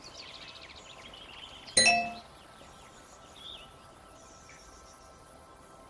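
A single bright metallic ding about two seconds in that rings out for about half a second, over birds chirping.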